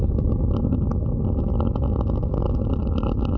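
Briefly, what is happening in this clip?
Distant launch roar of SpaceX's Super Heavy Booster 9 and its 33 Raptor engines during ascent: a loud, steady low rumble.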